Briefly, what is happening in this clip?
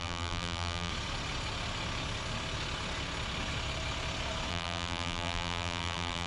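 Fire engine's diesel engine running at low speed as the truck crawls past in a slow procession, a steady low engine sound.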